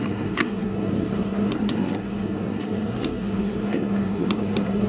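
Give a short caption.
Budgerigar grinding its beak: runs of small, dry, irregular clicks coming in short bouts, the sound of a relaxed, drowsy budgie, over a low steady hum.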